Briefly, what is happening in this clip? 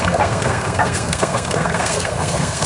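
Golf cart driving along a gravel drive: a steady low rumble of the cart and its tyres rolling over gravel, with faint scattered crackles and wind on the microphone.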